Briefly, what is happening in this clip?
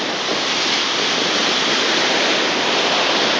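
Ocean surf breaking and washing up a sandy beach.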